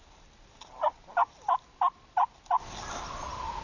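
A series of six loud, evenly spaced turkey yelps, about three a second, in the rhythm of a hen's yelp sequence. A steady low rumble follows near the end.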